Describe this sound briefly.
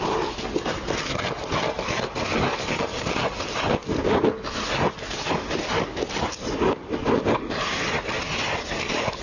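Close-miked crunching of soft freezer frost and powdery ice, a loud dense run of small crackles and scrapes without a break.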